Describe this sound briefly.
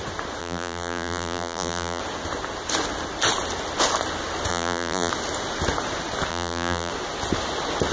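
Creek water rushing steadily below, growing gradually louder.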